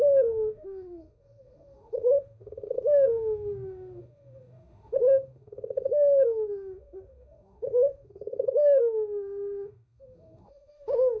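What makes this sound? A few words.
dove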